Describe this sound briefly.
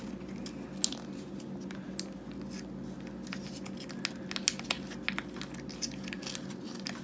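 Small cardboard milk-carton blind box being torn and peeled open by hand: scattered faint tearing and crinkling of the card, over a steady low hum.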